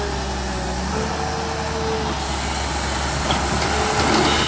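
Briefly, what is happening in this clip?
Radio-controlled toy excavator and tracked dump truck working, with the steady whir of their small electric motors and gearboxes, the pitch shifting as the machines move.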